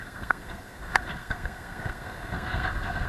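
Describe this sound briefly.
Strong wind and rushing sea aboard a sailing yacht running downwind in about 25 knots, with wind buffeting the microphone.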